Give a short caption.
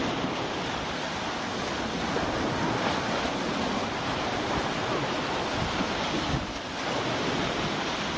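Surf breaking and washing up a stony beach, with wind buffeting the microphone; the noise swells and eases with the waves.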